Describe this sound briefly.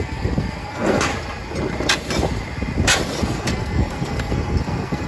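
A Ford 170 inline-six engine dragged by a cable across trailer decks, scraping and clanking, with a few sharp knocks over a steady low rumble.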